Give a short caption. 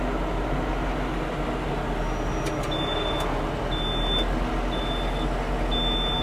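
Yanmar tractor's diesel engine running steadily while it moves a loaded front-loader bucket.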